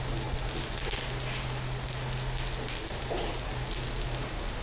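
Potato cutlets shallow-frying in a little oil on a flat tawa: a faint, steady sizzle with scattered small crackles.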